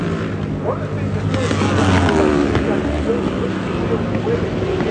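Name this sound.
motorcycle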